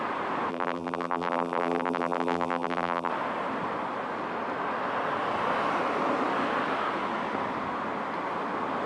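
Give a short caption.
Steady city road-traffic noise.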